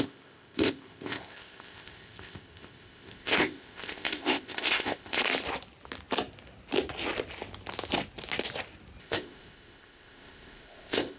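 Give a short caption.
Pink fluffy slime squeezed, pressed and stretched by hand, giving irregular runs of sharp crackling pops and squishes as trapped air is forced out. The sound breaks off briefly a few times between handfuls.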